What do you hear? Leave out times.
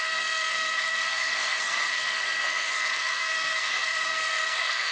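A power tool's motor running steadily with a high whine.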